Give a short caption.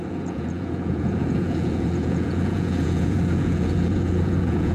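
Kubota DC105X combine harvester running under load as it cuts rice.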